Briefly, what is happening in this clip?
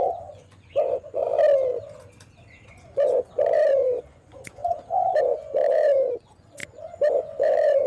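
Spotted dove cooing over and over.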